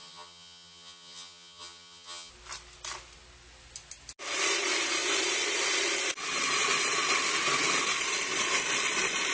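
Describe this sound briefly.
Countertop blender with a glass jar running in four short bursts, blending mango, milk and ice. Between the bursts there are light knocks and clicks from the jar being handled.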